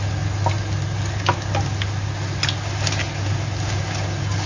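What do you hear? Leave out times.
Battered banana fritters deep-frying in hot oil, a steady sizzle, with sharp clicks of metal tongs and a wire strainer knocking against the pan.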